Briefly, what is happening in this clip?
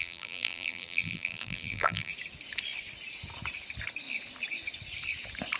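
Steady chirring insect chorus, with scattered small splashes and knocks from a cleaned giant freshwater prawn being rinsed by hand in river water.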